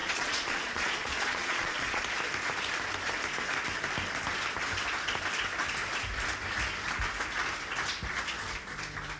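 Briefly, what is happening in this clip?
Congregation applauding.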